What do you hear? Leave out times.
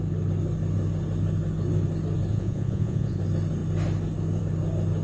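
A steady low hum with no change throughout, broken only by a few faint clicks.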